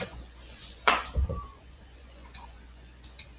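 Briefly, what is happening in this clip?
Computer mouse clicking, a few single clicks spaced unevenly as spinner arrows are stepped.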